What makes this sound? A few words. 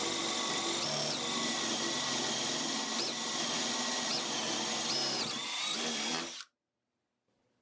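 power tool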